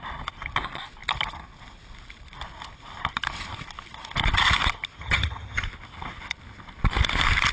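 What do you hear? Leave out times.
Snow tube sliding over packed snow: a rough scraping and rattling with many small knocks.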